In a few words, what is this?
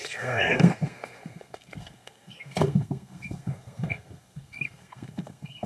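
chick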